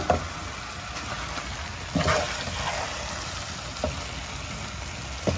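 Chow mein noodles with chicken and vegetables being stir-fried in a wok: a steady sizzle, with a short scrape or knock of the spatula against the pan every second or two as the noodles are tossed and mixed.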